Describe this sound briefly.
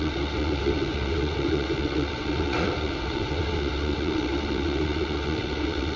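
Steady whirring noise with a low hum, unchanging throughout, like a motor or fan running close by.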